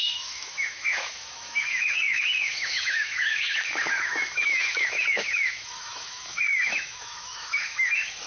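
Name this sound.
digging stick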